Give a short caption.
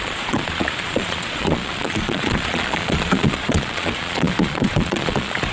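Steady rain falling on lotus leaves, a dense, continuous patter of many separate drop hits with no let-up.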